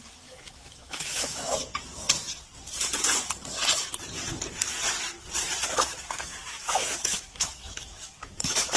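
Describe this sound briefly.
Leaves and branches rustling with small cracks of twigs as an Asian elephant pushes its head and trunk through dense overhanging foliage, in irregular bursts.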